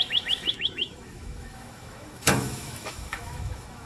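A bird calling in a quick run of short, falling chirps, about seven a second, that stops about a second in. A brief noisy burst follows about two and a half seconds in.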